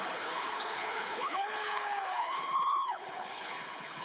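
Basketball bouncing on a hardwood gym floor over steady gym chatter, with a cluster of high sliding squeals near the middle.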